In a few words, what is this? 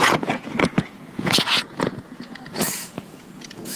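toy motor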